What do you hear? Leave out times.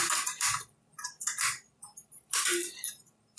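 Cables and plastic connectors being handled inside an open desktop computer case: irregular clicks, taps and short rustles.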